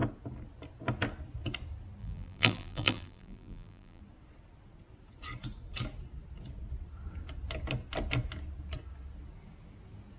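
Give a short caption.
Steel gears, shafts and the shift selector plate of a ride-on mower gearbox clicking and clinking as they are fitted together by hand in the cast housing: irregular sharp metallic clicks, a few louder knocks among them.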